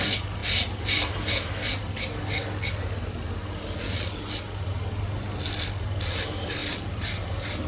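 Mühle R41 open-comb double-edge safety razor scraping through lathered beard stubble in short, repeated strokes, two or three a second at first, with a longer continuous scrape about halfway through.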